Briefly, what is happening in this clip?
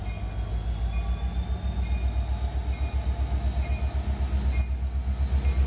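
Union Pacific EMD SD70M diesel-electric locomotives of a freight train approaching and passing close by: a deep, steady engine rumble that grows louder throughout.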